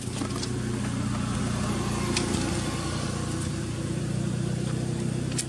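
An engine running steadily at a low, even pitch, with a few light clicks over it.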